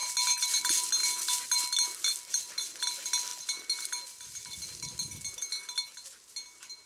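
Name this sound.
dog bell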